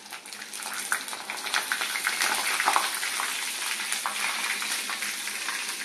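Chopped ginger sizzling in hot oil with mustard seeds, asafoetida and cumin in a clay pot, a tempering, with many small crackles in the hiss. The sizzle builds over the first two or three seconds, then eases slightly.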